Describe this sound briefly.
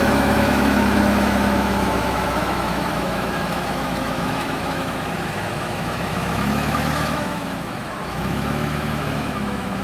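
Komatsu LPG forklift engine running as the truck drives with a load of concrete blocks.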